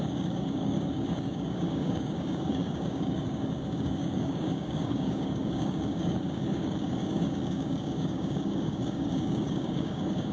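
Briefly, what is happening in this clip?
Steady low hum inside a Boeing 767-300's cabin from its jet engines at low thrust while the airliner taxis, with no spooling up.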